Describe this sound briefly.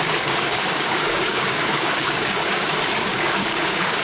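Small forest brook babbling steadily as it splashes over a low step between mossy rocks.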